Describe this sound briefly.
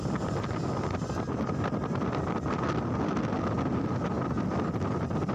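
Steady wind rushing over the microphone from a moving vehicle's open window, over the low rumble of the vehicle driving.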